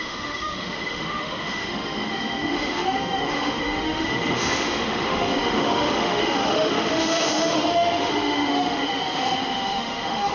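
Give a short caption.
Stockholm metro train running along the platform, its wheels squealing in high steady tones over a whine that slides up and down in pitch.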